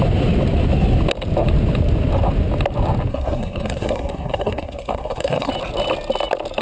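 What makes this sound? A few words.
wind noise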